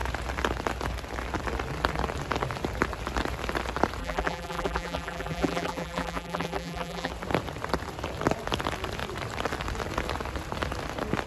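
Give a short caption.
Rain falling on the leaves of a snowball bush, a dense, steady spread of small drop hits. A few low gusts of wind hit the microphone.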